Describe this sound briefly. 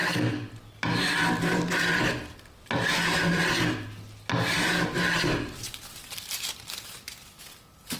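A wooden axe-handle blank clamped in a vise being shaped by hand.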